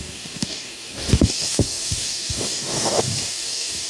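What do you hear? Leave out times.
Handling noise.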